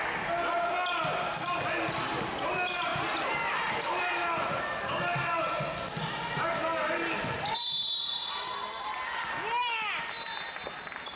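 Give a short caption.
Basketball game sounds in an echoing gym: many short squeaks of sneakers on a hardwood court, and a basketball being dribbled, with players' and coaches' voices calling out.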